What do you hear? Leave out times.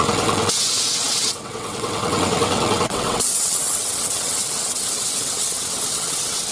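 3M Performance HVLP spray gun hissing as it sprays a light tack coat of single-stage urethane paint in long passes, the air cutting off briefly a few times as the trigger is released between passes.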